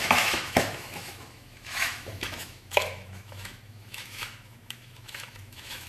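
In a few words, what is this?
handling noise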